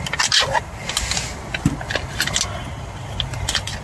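Light rustling and scattered clicks of a beef stock cube being unwrapped and crumbled by hand into a stew pot, with one short rustle about half a second in.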